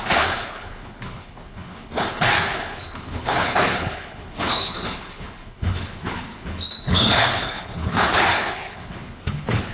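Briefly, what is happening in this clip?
A long squash rally.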